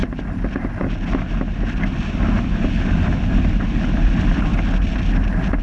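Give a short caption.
Wind buffeting the microphone: a loud, continuous rumble with a fluctuating hiss.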